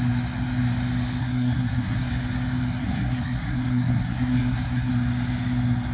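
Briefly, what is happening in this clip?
New Holland TX68 combine harvester running steadily while cutting winter barley: a continuous low engine hum that grows slightly louder as the machine approaches.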